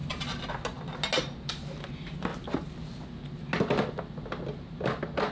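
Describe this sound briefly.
Handling of a metal trading-card tin and its cards: irregular clinks, taps and short scrapes, bunched in clusters, over a steady low hum.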